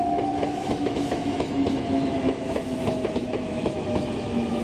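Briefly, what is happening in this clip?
Tobu 20050 series electric commuter train pulling into a station: its wheels clack over the rail joints, growing louder as it nears.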